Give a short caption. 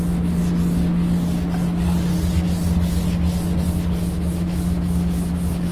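Writing board being wiped clean with a duster.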